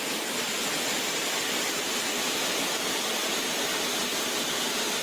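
QSQ-2200 multi-blade stone cutting machine's large circular saw blades cutting through a stone block under a water feed: a loud, steady, even hiss of blade grinding on stone mixed with spraying water and slurry.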